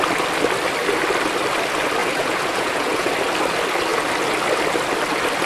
creek in the mountains north of Estepona, Andalucia, Spain
Estepona, Spain, 31 March 2011